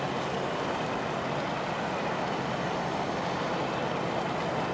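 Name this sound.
boat engine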